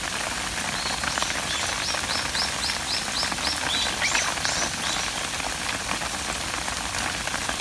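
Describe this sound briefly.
Light rain falling steadily on reeds and grass, a soft even hiss.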